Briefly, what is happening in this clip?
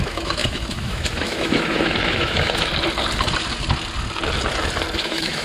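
Mountain bike riding through a rocky rock-garden trail section: tyres rolling and knocking over loose stones and the bike rattling, with many small clicks and knocks over a steady low rumble.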